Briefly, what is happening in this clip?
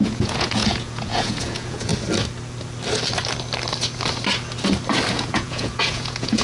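Three- to four-week-old kittens scrambling and pawing at a box and a plastic bag: many irregular scratches, rustles and crinkles, over a faint steady hum.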